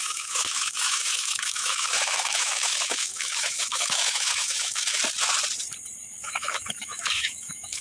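Shiny red gift-wrap paper crinkling and tearing as a present is unwrapped by hand. The crackling is dense for about six and a half seconds, then thins to a few scattered rustles and clicks.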